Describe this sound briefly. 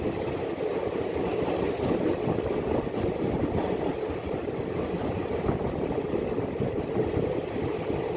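Passenger express train coaches running steadily at speed, with a continuous rumble and rush of wheels on the rails heard from an open coach doorway.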